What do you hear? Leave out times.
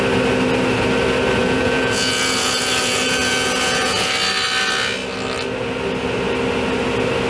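Table saw running with a stacked dado blade, a steady motor whine throughout, with two passes cutting dados across a pine board.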